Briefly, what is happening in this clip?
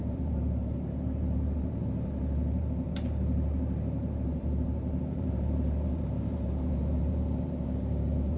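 A boat's engine running steadily, a constant low hum with an even drone above it.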